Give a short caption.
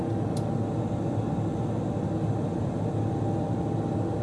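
Boeing 777-200LR's GE90 turbofan engines and the airflow over the airframe during the climb after takeoff, heard inside the cabin as a steady drone.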